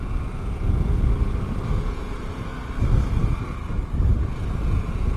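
Wind buffeting the microphone over the 2023 Harley-Davidson Pan America Special's 1252 cc 60-degree V-twin engine running as the bike rides along and picks up speed to around 47 mph. The wind rumble swells and dips unevenly, loudest a little after two and a half seconds in.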